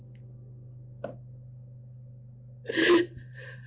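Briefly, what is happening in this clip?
A woman sobbing, with three loud gasping sobs.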